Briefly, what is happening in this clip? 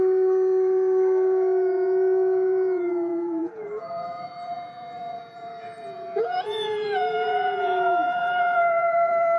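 Two wolves howling at once, holding long, steady notes at different pitches, one higher and one lower.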